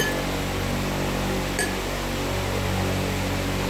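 Two light clinks of a metal fork against a ceramic plate, about a second and a half apart, over a steady low electrical hum.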